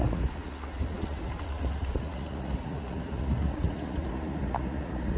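2008 Chevrolet Silverado 2500 HD pickup driving slowly past, its engine running with a steady low rumble, with wind buffeting the microphone.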